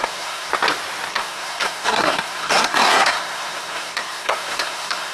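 Sharp cracks and crunches of ice, irregular at first with a longer crunch about three seconds in, then coming about three a second.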